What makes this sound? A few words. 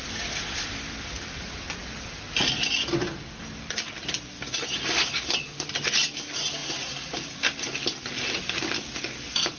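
sizzling food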